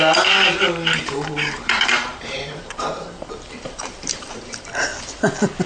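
A woman's voice hums a few held notes. Then chopsticks clack sharply against a plate two or three times, the loudest sounds here. A few softer clicks follow near the end as fruit is handled.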